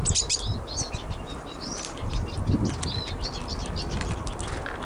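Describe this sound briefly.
Small garden songbirds (tits and finches) at a seed feeder chirping and calling in short high notes.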